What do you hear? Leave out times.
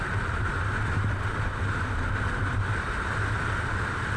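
Wind buffeting the microphone of a helmet camera at speed, a low throbbing rumble, with the steady hiss of boards sliding and carving over groomed snow.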